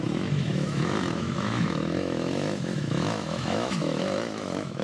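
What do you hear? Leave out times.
Enduro motorcycles revving hard as they ride through the course, engine pitch climbing and dropping over and over with the throttle and gear changes.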